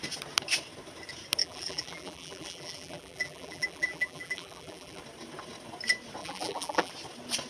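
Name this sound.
ambient noise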